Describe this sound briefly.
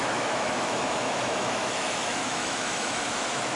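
Steady rushing noise of a Kfir fighter jet in flight.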